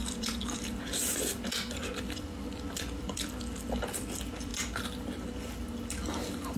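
Close-miked eating sounds of a person biting and chewing braised duck meat off the bone: scattered wet smacks and sharp mouth clicks, the loudest a little over a second in, over a faint steady hum.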